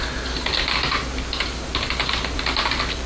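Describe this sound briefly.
Computer keyboard typing in several short runs of quick keystrokes while a shell command is entered.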